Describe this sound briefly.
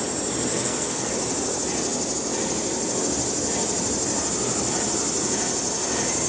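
Double-stack intermodal container cars rolling over a steel plate-girder bridge, a steady rumble of wheels on rail.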